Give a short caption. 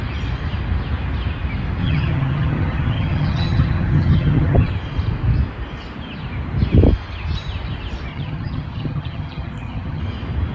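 Scattered faint bird chirps and calls over a low, uneven outdoor rumble that swells and dips.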